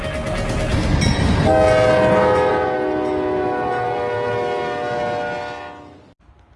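Diesel locomotive air horn sounding one long chord of several notes over the rumble of a passing train, starting about one and a half seconds in and fading before cutting off near the end.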